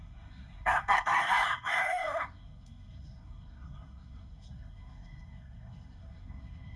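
A rooster crows once, a loud call of about a second and a half that drops in pitch at its end.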